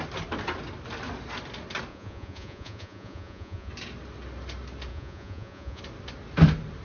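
Plastic clicking and rattling as the front grill of a split air conditioner's indoor unit is unclipped and lifted off, then a single sharp knock about six and a half seconds in.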